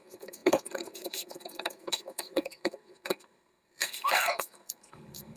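Light, irregular clicks and taps of a screwdriver working the screw terminals on a metal-cased power supply, with a brief scraping cluster a little past the middle.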